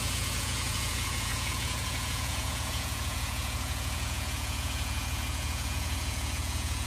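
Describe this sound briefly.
1970 Mercedes-Benz 280SL's 2.8-litre fuel-injected straight-six idling steadily after a cold start, heard with the bonnet open.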